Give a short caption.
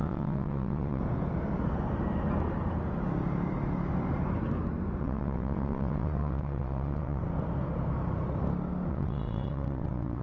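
Motorcycle engine running on the move at road speed, picked up by a camera mounted on the bike.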